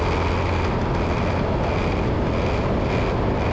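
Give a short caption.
Steady vehicle noise of driving along a road: a loud low rumble with engine and tyre noise and a faint rapid pulsing.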